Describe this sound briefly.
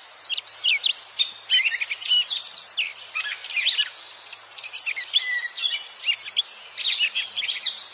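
Gray catbird singing.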